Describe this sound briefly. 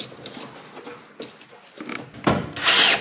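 Cordless drill/driver driving a screw, after a little light handling noise. The motor whines in two short runs.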